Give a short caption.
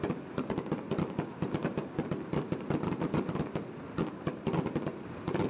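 Aerial fireworks display.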